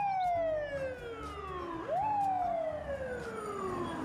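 Fire truck siren wailing: a long falling tone, a quick wind back up about two seconds in, then a second slow fall.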